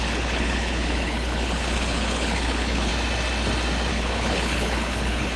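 Ice cream truck's soft-serve generator running steadily: a loud, even engine drone with a strong low hum that does not change.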